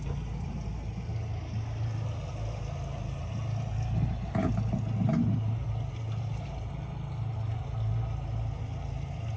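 Boat engine idling with a steady low hum. Two short sharp sounds come under a second apart midway.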